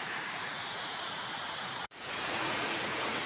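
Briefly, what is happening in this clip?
Steady rushing noise.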